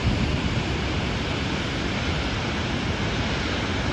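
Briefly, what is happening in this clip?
Steady rush of a flooding river below an overflowing dam spillway.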